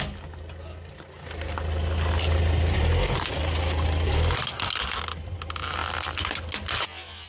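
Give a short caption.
A car tyre rolls slowly over crackers and a plastic toy robot, crushing them: long stretches of crunching and crackling with several sharp snaps, over a steady low hum.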